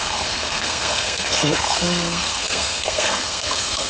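Ackee frying and sizzling in a pot while it is stirred, the spoon knocking sharply against the pot about five times. It is stirred constantly so the sticky mixture won't stick.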